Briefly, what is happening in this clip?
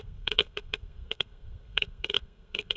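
Rapid, irregular clusters of sharp, identical clicks, some spaced apart and some in quick runs of two to four.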